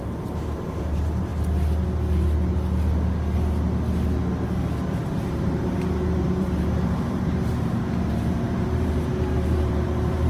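Steady low rumble with a faint constant hum running under it.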